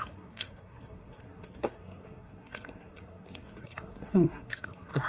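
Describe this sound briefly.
Close-miked chewing of a mouthful of sautéed string beans with sardines and rice, with wet mouth clicks and lip smacks scattered throughout.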